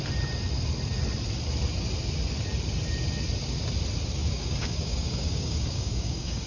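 Outdoor ambience: a steady low rumble with a faint, steady high insect drone over it, and a single light click about four and a half seconds in.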